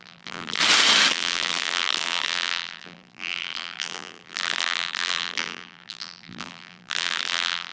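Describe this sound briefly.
Cordless power driver with a socket extension run in short bursts, loosening the rocker arm bolts on an LS 4.8 V8's cylinder head. There are about five runs.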